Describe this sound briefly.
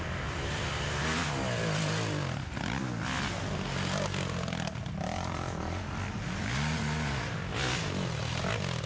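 Racing ATV engines revving up and down, with overlapping engine notes rising and falling.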